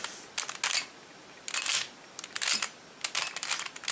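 3x3 Rubik's cube being turned by hand: a quick series of face turns, each a short plastic clack, as the Sune algorithm (R U R' U R U2 R') is performed to orient the last-layer corners.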